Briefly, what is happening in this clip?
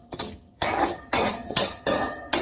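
Steel spoon scraping and clinking against a black metal kadai while stirring urad dal frying in oil.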